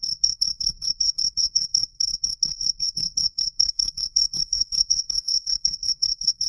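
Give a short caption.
Male black field cricket calling: a high, steady-pitched chirp made by rubbing its wings together, repeated rapidly and evenly.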